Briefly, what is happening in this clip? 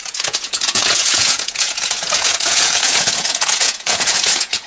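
Foil wrapper crinkling and crackling as it is peeled off a milk chocolate bar by hand.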